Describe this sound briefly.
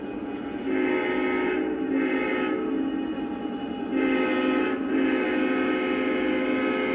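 Lionel Legacy Conrail SD70MAC model locomotive's onboard sound system: a steady diesel engine drone.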